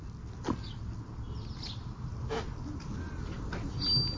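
Outdoor ambience: a steady low rumble with faint bird chirps and a few light clicks.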